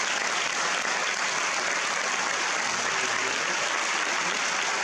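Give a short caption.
Theatre audience applauding steadily.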